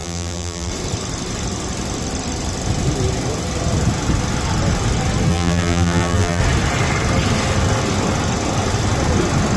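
Passenger train pulling out of a station, the rumble of the carriage and wheels on the rails growing steadily louder as it gathers speed, heard through an open carriage window.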